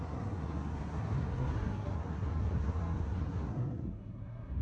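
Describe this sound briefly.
Road traffic noise at an intersection.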